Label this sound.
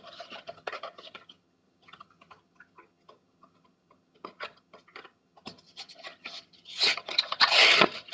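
foil wrapper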